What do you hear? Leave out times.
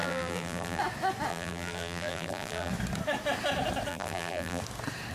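Indistinct voices of people talking at a distance, with faint hoofbeats of a Paso Fino stallion being ridden at a gait.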